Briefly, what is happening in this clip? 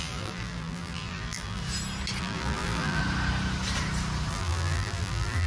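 Handling noise from car horn units and their wiring.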